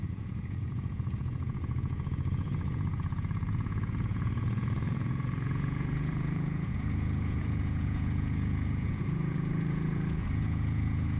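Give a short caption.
Cruiser motorcycle engine running under way, with the note dropping and climbing several times through the bends as the rider changes throttle and gear. Wind rushes steadily over the microphone.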